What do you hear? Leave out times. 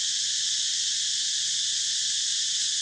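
Steady chorus of insects: a dense, high-pitched drone that holds at one level without a break.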